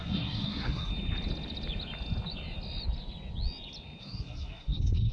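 Small birds chirping repeatedly, with wind rumbling on the microphone and a steady thin high tone; a few louder low thumps come near the end.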